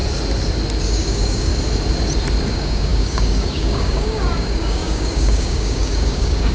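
Forest ambience: an insect holds one steady high-pitched drone over a low rumble, with a few faint chirps about halfway through.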